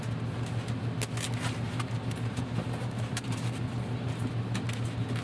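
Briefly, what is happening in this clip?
Crinkling and rustling of breather fabric and plastic vacuum-bag film as they are spread and smoothed by hand over a carbon fiber layup, over a steady low electrical hum from a running motor.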